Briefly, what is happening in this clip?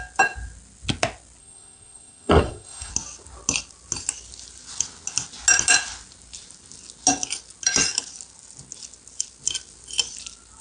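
Metal fork clinking and scraping against a glass bowl while mixing flaked tuna with olive oil: irregular light taps with a few sharper clinks.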